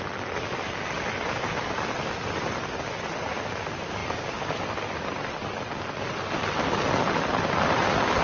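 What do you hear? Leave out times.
A long string of firecrackers going off in a rapid, unbroken crackle.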